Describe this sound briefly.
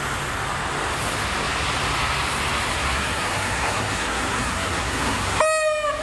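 GEA-class GE diesel-electric locomotive No. 4537 pulling a passenger train slowly into a halt, its diesel engine running under load and the wheels rumbling over the rails.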